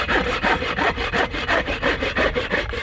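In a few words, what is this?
hand saw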